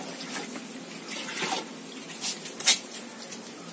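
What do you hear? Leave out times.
Water splashing and trickling as a cup is dipped into water and lifted out, measuring water to dilute rubber latex, with a few short splashy knocks.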